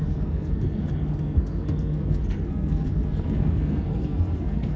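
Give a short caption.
Cabin noise of an Airbus A320 rolling out on the runway after landing: a steady low rumble of the engines and the wheels on the tarmac, with small rattles and clicks from the cabin.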